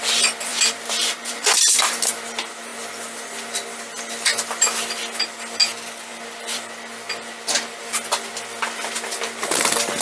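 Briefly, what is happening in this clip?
Scattered metallic clinks and knocks from a cast-iron lathe bed being handled on steel bars laid across an electrolysis tank.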